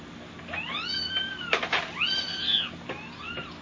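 A baby squealing: three high-pitched, drawn-out calls that rise and fall, with a couple of sharp plastic clacks from the walker's tray toys between the first and second.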